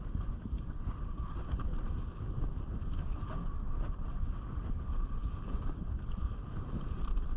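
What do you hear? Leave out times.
Canyon Strive mountain bike descending a dirt trail, heard from a chest-mounted camera: wind rushing over the microphone and tyre rumble.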